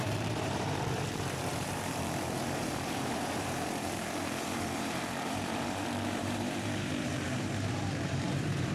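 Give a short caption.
A pack of minidwarf race cars lapping a dirt oval, their small engines droning together loudly, with engines revving up and down as the cars pass through the turns.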